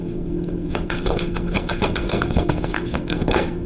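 A deck of tarot cards being shuffled by hand: a rapid run of flicking card clicks starting about a second in and stopping shortly before the end.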